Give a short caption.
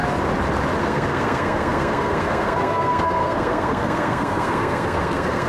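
Apollo Go dual-motor electric scooter rolling over brick pavers: a steady rumble of the small tyres on the paving.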